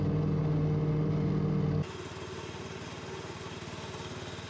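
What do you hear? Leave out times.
Exmark Navigator mower's engine running steadily under load while mowing, a loud even hum.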